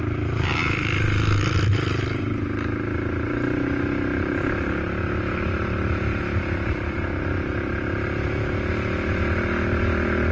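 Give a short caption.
ATV engine running under throttle on a dirt track.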